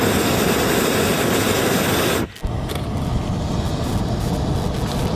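Hot-air balloon propane burners firing: a loud steady roar that starts abruptly and cuts off about two and a half seconds in, followed by a quieter steady rushing noise.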